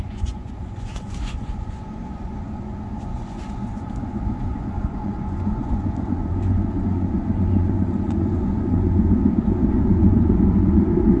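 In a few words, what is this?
diesel locomotive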